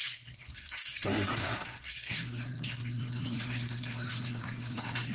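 A ladle stirring mung bean soup in a wok over a wood fire, the liquid sloshing, with scattered light crackles. About one and a half seconds in, a steady low hum starts and holds.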